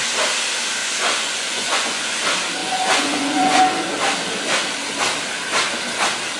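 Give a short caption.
Hunslet Austerity 0-6-0 saddle tank steam locomotive working a train, heard from the coaches behind: a loud steady hiss of steam with exhaust chuffs that quicken as it gathers speed.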